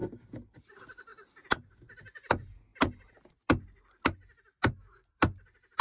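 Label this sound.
hammer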